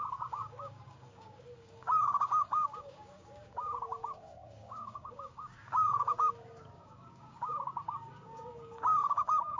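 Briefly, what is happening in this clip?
Zebra dove (perkutut) cooing.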